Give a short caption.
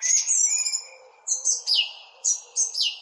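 Small birds chirping and trilling in quick, high bursts.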